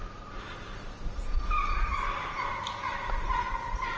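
Deer hounds baying, starting a little under two seconds in as a run of long, drawn-out bawls that step down in pitch. A low rumble on the microphone runs underneath.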